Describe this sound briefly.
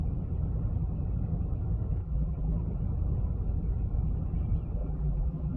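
Rushing floodwater.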